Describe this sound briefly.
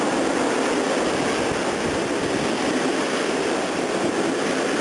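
Passenger train headed by an EU07 electric locomotive, its coaches running past close by with a steady rumble of wheels on rail that swells as it approaches.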